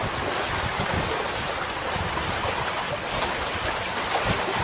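Steady rushing of wind and water, with wind gusting on the microphone as a low buffeting rumble.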